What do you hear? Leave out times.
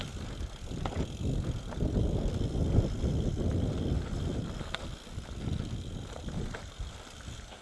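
Nukeproof Mega 275 enduro mountain bike descending a dirt singletrack: wind buffeting the microphone and tyres rumbling over the trail, with frequent knocks and rattles from the bike over bumps.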